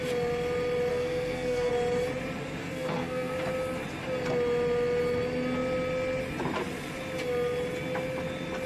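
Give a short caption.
JCB 3DX backhoe loader's diesel engine running under load with a steady whine that wavers slightly as the backhoe arm digs a trench. A few sharp metallic knocks come from the arm and bucket.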